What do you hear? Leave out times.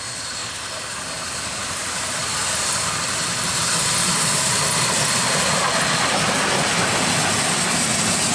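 DD17 class steam tank locomotive hauling a passenger train, a steady heavy rush of steam and running noise as it approaches and passes.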